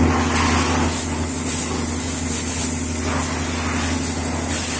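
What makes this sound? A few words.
pressure spray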